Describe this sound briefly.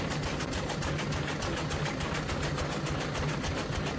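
Power-driven chaff cutter (toka) running while green fodder stalks are fed in, its blades chopping in a rapid, regular clatter over a steady machine hum.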